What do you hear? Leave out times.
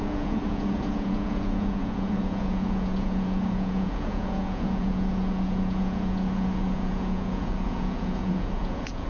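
Solaris Urbino 9 LE electric bus heard from inside while driving: the electric drive's whine sits over road and tyre rumble. The whine holds steady.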